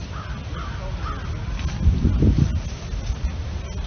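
Several short, arched bird calls early on over a steady low outdoor rumble, with a stronger low rumble on the microphone about halfway through.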